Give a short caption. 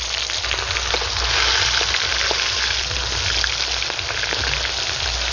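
Giant freshwater prawns (golda chingri) sizzling in hot mustard oil in a metal wok. The steady frying hiss starts suddenly as they go in, with a few sharp pops.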